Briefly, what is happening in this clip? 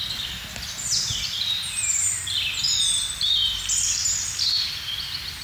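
Woodland birds singing and chirping, many short high calls and trills overlapping throughout, over a low outdoor rumble.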